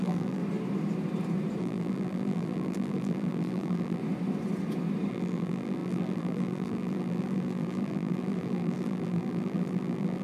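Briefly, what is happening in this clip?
Steady low drone of an Airbus A320's engines and airflow heard inside the passenger cabin while the airliner taxis before takeoff, holding an even level with no spool-up.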